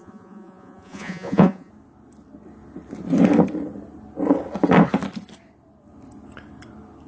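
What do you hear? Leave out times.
A blade chopping into a stack of playing cards, sharp knocks on each blow.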